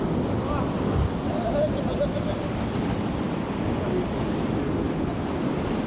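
Whitewater rushing and churning around an inflatable raft running a rapid on a rocky mountain river: a loud, steady noise strongest in the low range.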